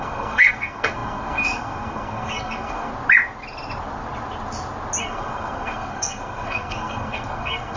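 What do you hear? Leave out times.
European bee-eaters calling.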